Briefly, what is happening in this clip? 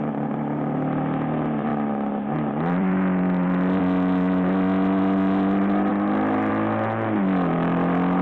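Aprilia Pegaso motorcycle engine under way, its revs rising and falling through the bends.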